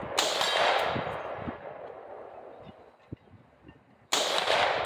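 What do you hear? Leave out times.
Ten rifle shots from a Palmetto State Armory PA-10 semi-automatic .308 fired offhand, each with a ringing decay. The steel plate target at 75 yards clangs on the hits.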